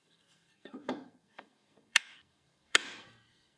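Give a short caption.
Hand file rasping back and forth across the steel blade of an antique Foster Bros. hog splitter cleaver.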